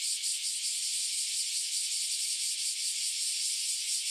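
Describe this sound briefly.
Chorus of cicadas singing: a steady, high, dense buzz made of very fast pulses, without a break.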